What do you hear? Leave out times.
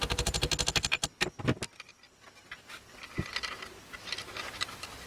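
Handling of a steel-headed axe with a wooden handle while a leather strip is wound around the handle.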